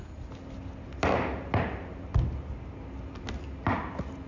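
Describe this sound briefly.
Irregular sharp knocks and thuds of bread-making tools on dough and the work table as flatbread dough is shaped and pressed with a metal bread stamp.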